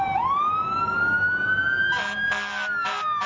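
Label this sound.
siren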